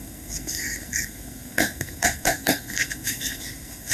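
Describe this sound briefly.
Small plastic and foam toy pieces handled by fingers: faint scrapes and rustles.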